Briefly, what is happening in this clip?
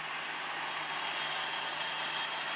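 Protool DCC AGP 125 vacuum-shrouded grinder cutting a non-slip groove into a polished concrete step along a guide rail.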